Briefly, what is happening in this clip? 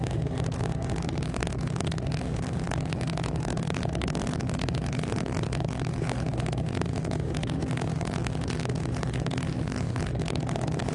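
The fishing boat's engine running steadily, a constant low hum that holds one pitch.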